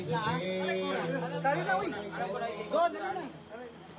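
People talking and chattering, with a low steady note ringing underneath for about the first two seconds.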